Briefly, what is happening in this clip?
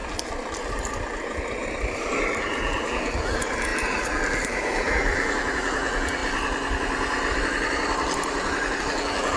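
Tamiya Toyota Hilux High-Lift RC truck crawling slowly over twigs and forest litter: its electric motor and gearbox whine, rising and falling with the throttle, with small crackles from the tyres.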